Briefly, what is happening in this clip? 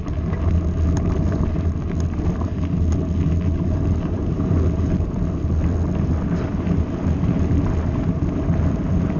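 Wind buffeting an action camera's microphone as a mountain bike rolls along a loose gravel track, the tyres crunching and rumbling over the stones, with a faint steady whine underneath.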